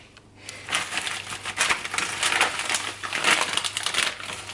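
Thin plastic bag crinkling and rustling as a hand rummages inside it, a dense run of crackles starting about half a second in and dying away near the end.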